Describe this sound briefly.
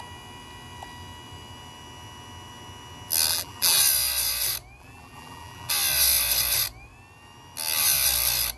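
Chicago Electric electric chainsaw chain sharpener grinding chain teeth.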